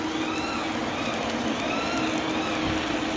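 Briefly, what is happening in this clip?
Electric arc welding on the steel shell of a fire-tube boiler: the steady hiss and crackle of the welding arc, over a steady low hum.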